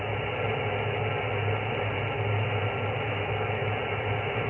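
Steady hiss of 10-metre sideband band noise from the Yaesu FT-901DM's speaker, with no station coming through, over a low hum.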